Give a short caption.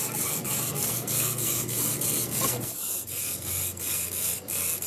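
A metalworking machine running with a steady low hum under a rapid, regular scraping of metal being cut or ground.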